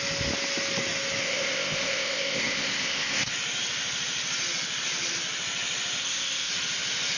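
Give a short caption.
Electric straight die grinder running with a steady whine, its carbide burr cutting into wood with a continuous hissing rasp.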